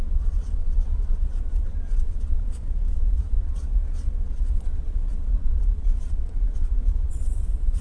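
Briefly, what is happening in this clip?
Marker pen writing on paper: a run of short strokes and small taps of the nib as figures are written. Under it is a steady low hum.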